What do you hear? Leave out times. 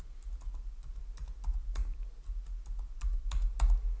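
Computer keyboard being typed on.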